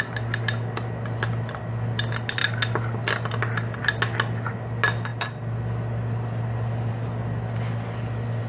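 A metal spoon stirring sauce in a glass bowl, clinking and scraping against the glass in quick irregular ticks. The ticks thin out in the middle and pick up again near the end, over a steady low hum.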